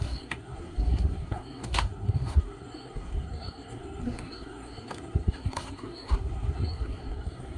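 Cardboard packaging of an Intel stock CPU cooler being opened by hand and its inner cardboard tray pulled out: uneven rustling and scraping of cardboard, with a few sharp taps and clicks.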